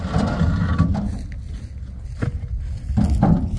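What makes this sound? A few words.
building blocks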